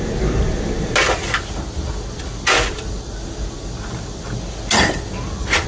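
Metal kitchen tongs clicking and knocking against a ceramic bowl while dumplings are set onto noodles: four sharp clicks a second or two apart, the middle two the loudest.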